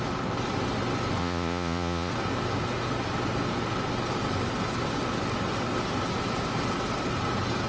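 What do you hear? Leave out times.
Pellet stove running: a steady mechanical whir and hum of its blower fans.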